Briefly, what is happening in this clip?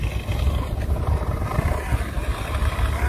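Wind buffeting the microphone: a steady low rumble.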